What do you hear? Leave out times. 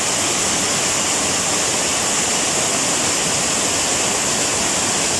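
Small waterfall splashing in several thin streams down a rock face onto the rocks below: a steady, even rush of water.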